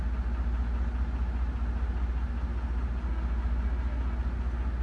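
Diesel locomotive engine idling: a steady low rumble with a constant hum that does not change.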